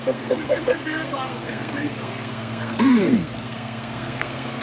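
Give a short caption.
Indistinct voices at intervals over a steady low hum of vehicle engines and road traffic.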